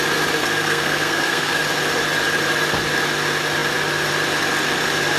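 Panasonic countertop blender motor running steadily, blending a watery paste of shallots, onion and lemongrass, with an even hum that holds one pitch.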